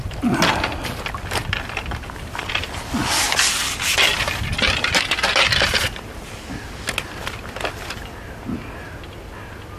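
Handling noises from a landing net and fishing tackle as a netted fish is dealt with: a run of clicks, knocks and rustles for about six seconds, then it goes much quieter.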